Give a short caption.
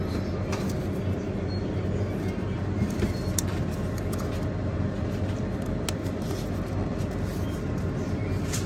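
Self-serve convenience-store coffee machine running as it brews hot coffee into a paper cup.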